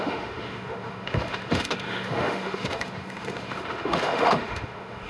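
Knocks and rattles of gear being handled on a fishing boat, loudest as one sharp knock about four seconds in, over a faint steady hum.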